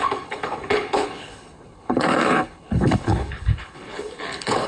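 Handling noise from a phone being picked up and moved: scattered clicks and knocks, a short rustling burst about two seconds in, then a few low thumps.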